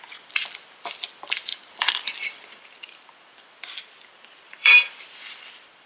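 Light kitchen handling sounds: scattered small clicks and crunches of food and utensils, with one louder short scraping burst about four and a half seconds in.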